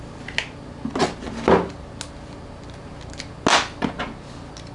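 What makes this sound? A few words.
phone handling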